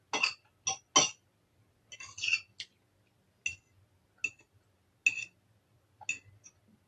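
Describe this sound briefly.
Eating sounds: a metal fork clinking and scraping against a ceramic noodle bowl, mixed with chewing and mouth clicks.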